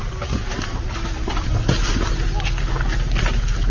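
Footsteps on a grassy dirt path, an irregular series of soft steps, over a low outdoor rumble.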